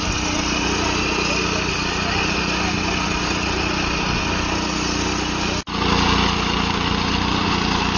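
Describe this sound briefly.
Engine-driven abrasive-disc rail cutter running steadily as it cuts through a steel rail.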